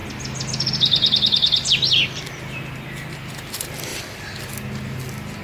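A songbird singing a rapid trill of repeated high notes, about ten a second, lasting about two seconds and ending in a couple of quick downward notes. A faint steady low hum runs underneath.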